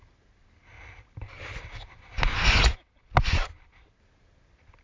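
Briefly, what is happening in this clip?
Cloth rustling and scraping right against the microphone in a few rough bursts.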